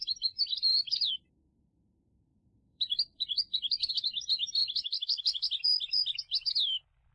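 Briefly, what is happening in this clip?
European goldfinch singing.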